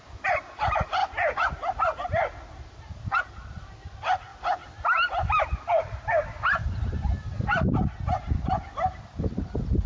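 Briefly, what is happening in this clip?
Rubble search dog barking repeatedly in fast runs with short pauses, the sustained bark alert a disaster search dog gives at a find of buried human scent.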